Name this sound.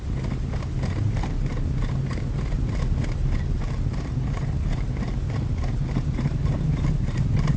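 marker pen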